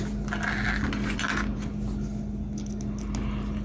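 Small plastic Lego minifigure parts clicking and tapping as they are handled on a table and pressed together, a few light clicks mostly in the first two seconds.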